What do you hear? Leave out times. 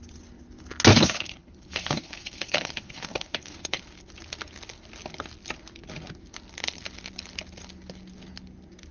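Hands breaking and crushing dyed gym chalk blocks filled with glitter.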